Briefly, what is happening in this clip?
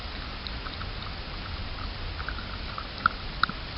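Foxes feeding right beside the trail camera.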